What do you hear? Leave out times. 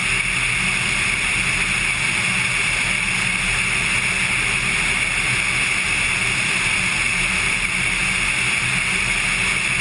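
Cessna 182 light aircraft in cruise: its piston engine and propeller drone steadily, with a constant rush of air and no change in pitch.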